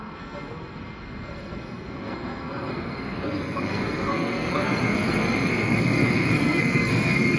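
Incheon Airport maglev train approaching and gliding past on the next track: a steady electric hum and a high whine with no wheel-on-rail clatter. It grows louder over several seconds and stays loud near the end.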